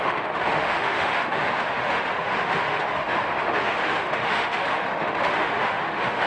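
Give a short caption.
Steady rushing noise of wind and surf at the seashore, with a faint steady high tone under it and no distinct bird calls.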